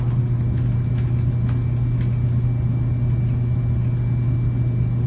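A steady low hum runs throughout. Over it, light laptop keyboard keystrokes tap in the first couple of seconds.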